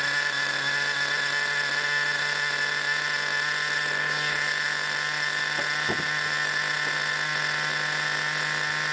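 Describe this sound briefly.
Thunder Tiger .50 R/C helicopter's small nitro glow engine running with a high, buzzing whine while the main rotor spins on the ground.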